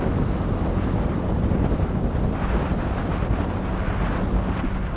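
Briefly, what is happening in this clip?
Honda SH 125i scooter riding at steady street speed: its single-cylinder four-stroke engine runs with a steady low hum under heavy wind rush on the microphone.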